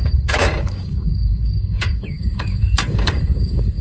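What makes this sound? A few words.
stove igniter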